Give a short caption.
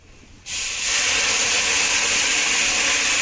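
Water poured from a jug into a hot karahi (wok) of frying food, hitting the hot oil and metal with a loud hiss of boiling and steam.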